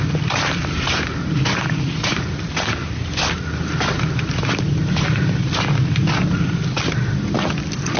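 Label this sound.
footsteps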